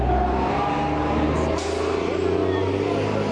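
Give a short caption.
City bus engine running as it passes in street traffic.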